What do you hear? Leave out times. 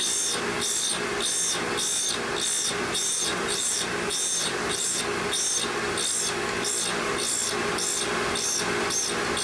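Surface grinder wheel running, grinding the flank of an Acme thread tool bit on its final cut.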